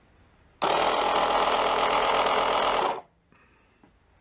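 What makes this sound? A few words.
air compressor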